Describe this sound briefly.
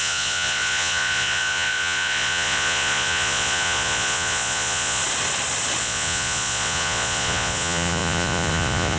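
Boeing 757 jet engines at high thrust on the takeoff roll.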